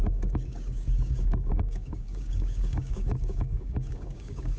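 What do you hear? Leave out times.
Steady wind rumble on the microphone, with irregular knocks and clicks from gear and handling on a plastic kayak.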